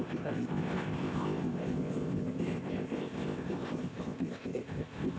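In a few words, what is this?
passenger train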